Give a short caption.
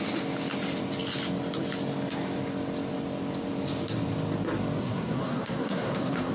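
Origami paper being folded and creased by hand: faint scattered crisp crackles, rustles and taps of paper, over a steady low hum.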